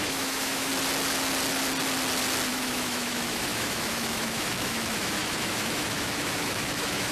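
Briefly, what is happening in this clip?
Radio-controlled model jet in flight, heard from its onboard camera: a loud, steady rush of air and engine noise.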